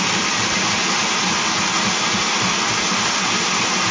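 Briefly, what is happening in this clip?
Electric hand mixer running steadily at one speed, its beaters whipping a thick cream in a glass bowl, with a steady motor hum over whirring noise.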